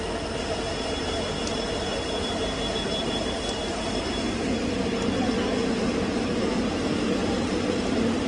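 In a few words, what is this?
train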